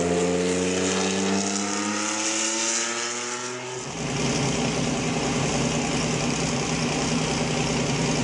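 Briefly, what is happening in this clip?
Vintage Ferrari racing car engines running hard on track, the pitch climbing and dropping again and again with throttle and gear changes.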